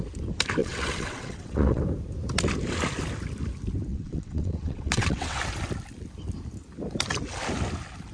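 A bamboo pole slapping and churning pond water, five splashing strokes about two seconds apart, over a steady rumble of wind on the microphone.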